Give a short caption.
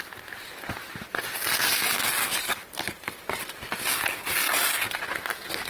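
Cardboard mailer being torn open by hand.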